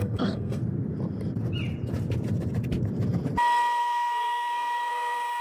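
Pencil scratching along the edge of the lure as it traces the outline onto a block of cypress wood. About three and a half seconds in, this gives way abruptly to a bandsaw running with a steady whine.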